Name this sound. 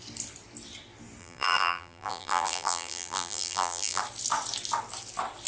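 whisk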